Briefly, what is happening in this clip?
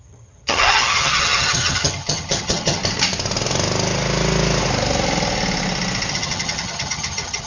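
Electric starter cranking a blown 27 HP Briggs & Stratton V-twin mower engine on one cylinder.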